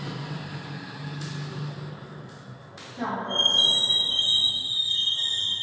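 Chalk on a blackboard: a few light taps and scratches of writing, then from about three and a half seconds in a loud, steady, high-pitched squeal as the chalk squeaks along the board for over two seconds.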